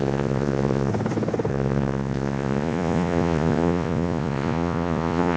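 Helicopter rotor and engine noise: a steady, fast beating over a low hum.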